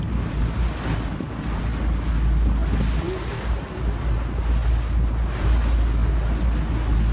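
Wind buffeting the microphone over choppy water, with waves washing and splashing in irregular surges.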